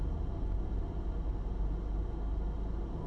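Steady low rumble of a car driving, engine and road noise heard from inside the cabin, with a short click right at the start.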